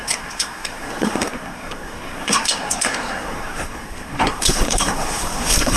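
Scattered clicks and metallic clinks from a torque wrench being worked on the castle nut of a tie rod end. The clinks grow louder, with heavier knocks near the end.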